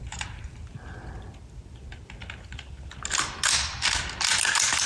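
A quick, irregular series of sharp clicks and snaps, starting about three seconds in and thickest near the end.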